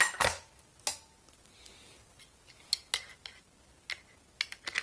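Sharp metallic clicks and clacks of a Springfield (J. Stevens Arms) 12-gauge double-barrel shotgun's break action being worked by hand, the tight action snapping, about ten clicks at uneven intervals with a cluster near the end.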